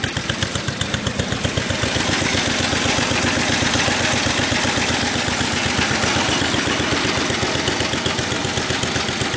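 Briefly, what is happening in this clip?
Single-cylinder engine of a 1970 Montgomery Ward 14 hp garden tractor running steadily, its exhaust pulses even throughout.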